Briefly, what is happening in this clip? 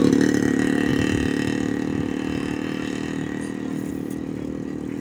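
Road traffic heard from a moving vehicle: a steady engine and road hum, with two vehicles passing close by.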